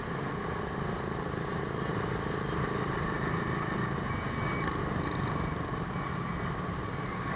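Motorbike engine running steadily while riding.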